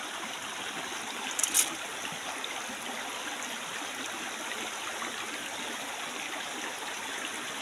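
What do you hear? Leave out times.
Shallow rocky stream rushing steadily over and between stones.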